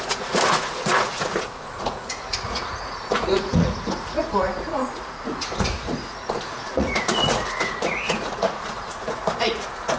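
A horse's hooves and a person's footsteps crunching on gravel, with a few dull thumps about 3.5, 5.5 and 6.5 seconds in. Birds chirp in the background.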